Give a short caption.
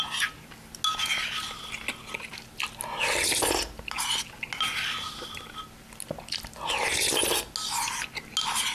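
A spoon clinks and scrapes against a white ceramic bowl as the last of the beef and pork rice soup is scooped up, and some taps leave the bowl ringing briefly.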